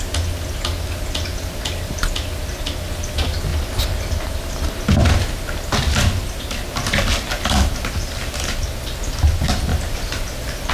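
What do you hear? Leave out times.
Irregular light clicks, taps and a few soft thumps of a Bengal kitten playing at a sisal scratching post: batting a toy on a spring wire and landing on the post's mat and the tile floor.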